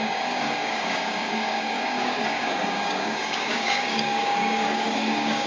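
A steady whirring hum with a constant tone, broken by a few faint clicks.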